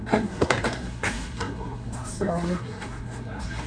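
A few light taps and rustles of paper and cardboard being handled, in the first second and a half.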